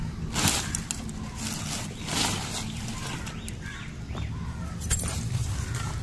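Soft rustling and handling noise as a hand brushes among bean vine leaves, with a sharp click just after the start and a few brief rustles, over a low steady hum.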